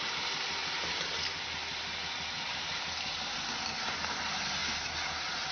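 Batter sizzling as it is ladled into hot oil in an iron kadhai, a steady, dense hiss of deep frying.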